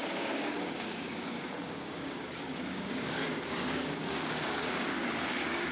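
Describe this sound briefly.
A pack of pure stock dirt-track race cars running hard around the oval, a loud continuous engine drone.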